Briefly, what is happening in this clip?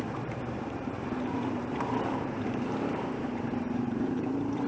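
Low, steady engine rumble of street traffic.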